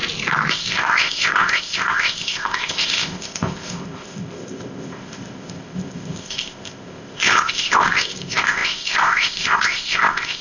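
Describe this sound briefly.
Dry soap curls crushed between the fingers.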